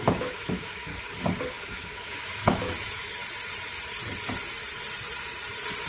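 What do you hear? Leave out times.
Beef sizzling as it sears in the pot of an electric pressure cooker, a steady hiss. Over it come scattered sharp knocks of a knife cutting through raw beef onto a cutting board.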